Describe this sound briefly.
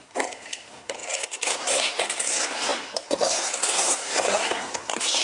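Old, brittle aircraft wing fabric crackling and tearing as it is cut along the rib stitches with a razor blade and peeled back off the wooden wing, with many sharp clicks and scraping rustles.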